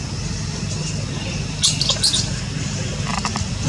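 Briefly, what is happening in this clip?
Steady low background rumble.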